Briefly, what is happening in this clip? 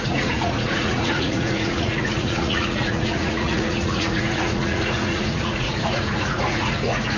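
Steady running-water noise with small trickling flecks, over a faint low hum.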